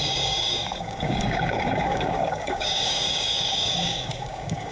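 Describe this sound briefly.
Scuba diver breathing through a regulator underwater: short hisses of inhalation alternate with bursts of bubbling exhaled air, about five breaths in all.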